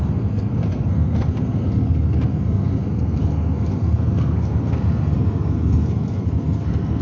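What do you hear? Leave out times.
Airport apron shuttle bus moving, its engine and road rumble heard from inside the cabin as a steady low drone, with a few light rattles.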